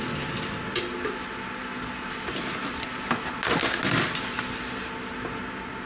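Room tone with a faint steady hum, a single sharp click about half a second in, and a brief cluster of clicks and rustling around three and a half seconds in: handling noise as the light is shaded.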